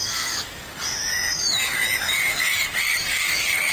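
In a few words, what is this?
gull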